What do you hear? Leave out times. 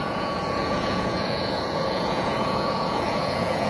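Handheld gas torch burning steadily: an even, unbroken hiss with a faint steady whistle-like tone, as its flame heats a seized bolt in an engine casting to free it.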